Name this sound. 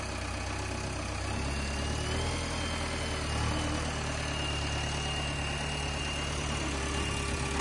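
backhoe loader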